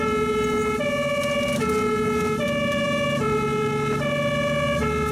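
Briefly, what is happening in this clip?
German two-tone fire-engine siren (Martinshorn) alternating steadily between two notes, heard from inside the truck's cab. The truck's engine rumbles underneath.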